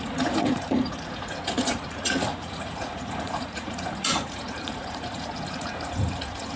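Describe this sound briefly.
Thick curry bubbling in a hot clay pot: a steady watery hiss with a few sharp pops.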